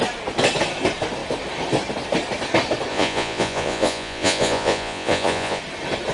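Moving passenger train's wheels clattering over the rails: a rapid, irregular run of sharp clicks over a steady rumble, heard from an open coach doorway.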